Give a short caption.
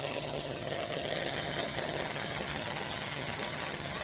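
Coal-fired gauge 1 live-steam model locomotive giving off a steady hiss of steam as it runs.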